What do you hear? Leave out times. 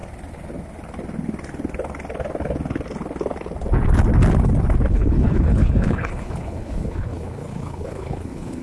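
Helicopter rotor and turbine noise as a helicopter comes in low over a helipad to land.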